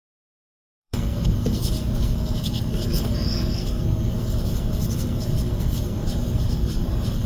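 Dead silence for about a second, then a marker pen scratching short faint strokes on paper labels over a low steady hum.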